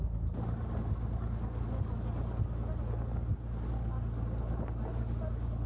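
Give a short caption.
A boat's engine runs with a steady low drone under the rushing hiss of water churned up in its wake.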